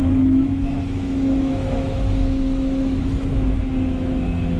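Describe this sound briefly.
Volvo excavator's diesel engine running steadily, heard from inside the cab.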